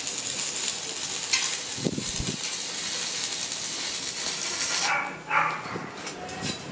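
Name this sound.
arc welder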